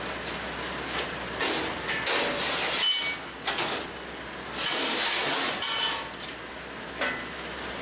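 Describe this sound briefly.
Square steel tubing being handled and set down on a steel welding table: irregular clanks, knocks and scrapes of metal on metal, over a steady low hum.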